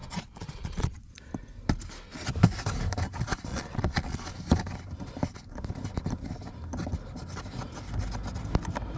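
Irregular clicks, taps and scrapes of hands unscrewing plastic nuts and handling the polystyrene cover over the cabin filter housing.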